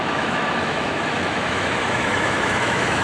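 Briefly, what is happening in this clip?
Twin-engine jet airliner engines of the Airbus A320 family: a steady rumble with a whining tone.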